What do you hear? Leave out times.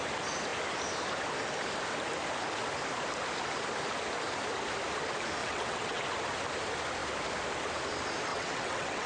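Steady rushing of water, an even hiss-like noise with no distinct events.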